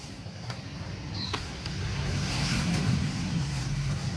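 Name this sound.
engine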